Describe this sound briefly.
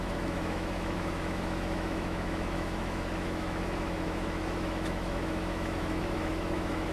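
Diesel engine of an RK37 compact tractor running steadily, heard up close.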